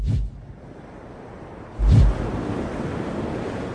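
Two short, deep booms, the first about a quarter second in and the second about two seconds in, over a steady rush of ocean surf.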